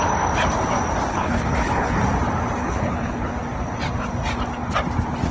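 Two dogs playing together, giving a few short, faint dog vocalizations over a steady background of noise and low hum.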